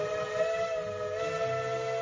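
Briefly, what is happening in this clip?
Steam locomotive's chime whistle blowing one long, steady blast, several tones sounding together as a chord, over a hiss of steam.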